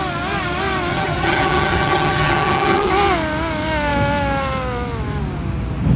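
Brushless motors and propellers of an X3 Pro/X3 Max quadcopter drone whining. The pitch wavers as the throttle is worked, holds steady, then falls away from about halfway through as the motors spin down. A thump comes near the end.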